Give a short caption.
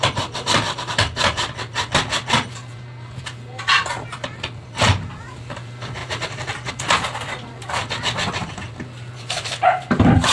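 Aluminium window-frame profiles being handled and fitted together on a wooden workbench: scattered clicks, knocks and scrapes.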